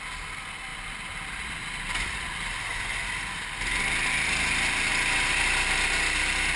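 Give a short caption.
Go-kart engines running at low speed, uneven with scattered clicks and knocks.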